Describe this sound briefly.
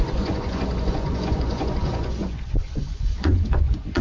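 Small vertical steam launch engine running steadily with a fast mechanical ticking, the tick heard when first underway that fades with time on the water, which the owner asks is normal.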